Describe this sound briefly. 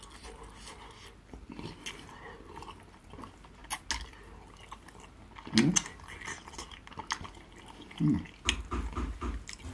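Close-miked eating sounds: chewing and biting on fufu and egusi soup taken by hand, with many small wet mouth clicks and smacks throughout and a few short low hums.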